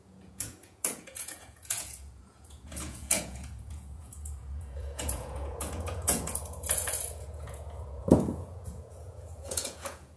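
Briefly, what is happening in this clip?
Scattered small clicks, taps and rattles of stiff electrical wire and a hand tool being worked into a plastic electrical box.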